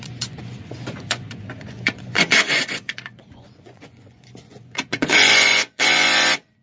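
A few knocks and clatter, then a car horn sounds two short blasts about four and a half seconds in.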